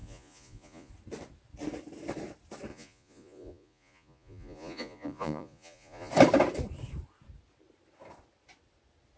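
Scattered knocks, clinks and rustles of hand tools being picked up and handled, with one louder clatter about six seconds in.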